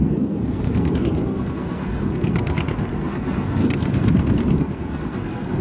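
Inboard engine of a wooden fishing launch running steadily under way, a fast, even chugging.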